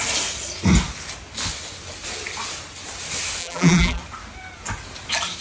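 Foaling mare groaning twice, low and loud, as she strains in labour: once about a second in and again about four seconds in.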